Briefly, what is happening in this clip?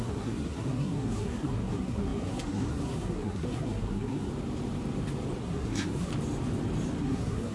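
Steady low rumble of a VR Pendolino high-speed electric train running at speed, heard inside the passenger cabin: wheels on rails and running gear.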